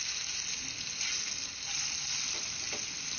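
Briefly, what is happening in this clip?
Pieces of rainbow trout sizzling in hot cooking oil in a small non-stick frying pan as they are added one after another: a steady high hiss with a few faint crackles.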